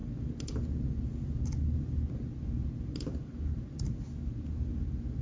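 Sparse, faint clicks of a computer mouse and keyboard, about seven spread over the few seconds and some in quick pairs, over a low steady hum.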